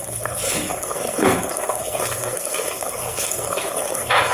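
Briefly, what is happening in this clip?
Chicken simmering in broth in a stainless steel pot, a faint steady bubbling, with a few sharp knocks of a wooden spoon against the pot.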